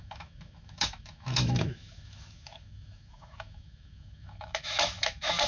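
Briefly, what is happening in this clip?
Plastic clicking of a toy RC tank's handheld transmitter as its sticks and switches are worked, in a quick run of clicks late on. It ends with a short rasping whir of the tank's small motor and gears as the turret turns.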